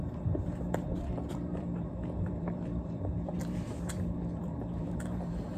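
A person chewing a mouthful of chicken sandwich with the mouth closed: faint, scattered soft clicks over a low steady hum.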